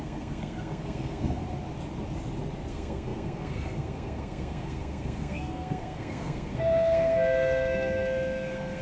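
Steady running rumble of an SMRT C651 train at speed, heard from inside the car. About six and a half seconds in, a train horn sounds: two steady tones, the second joining a moment after the first, held for about two and a half seconds while slowly fading.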